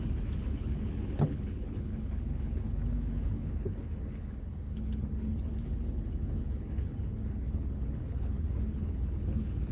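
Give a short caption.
WWII Willys Jeep's four-cylinder side-valve engine running under load as the Jeep drives over a rough off-road track, heard from inside the open vehicle as a steady low rumble.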